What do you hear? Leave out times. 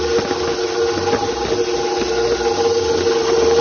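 KitchenAid Professional HD stand mixer running on a low speed, its wire whisk beating hot baked sweet potato in a steel bowl: a steady motor whine with a few faint knocks from the whisk and bowl.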